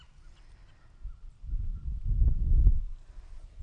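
A low, muffled rumble of buffeting on the phone's microphone. It swells about a second in, peaks in the middle and fades before the end.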